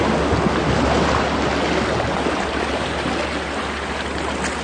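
Steady wash of small waves lapping over shoreline rocks, a rushing noise that slowly grows quieter.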